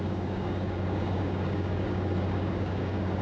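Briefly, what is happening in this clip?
Diesel engine of a Peterbilt 362 cabover semi truck running steadily under way at cruising speed, a constant low drone with road noise and no change in pitch.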